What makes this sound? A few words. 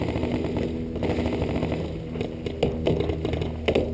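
paintball gun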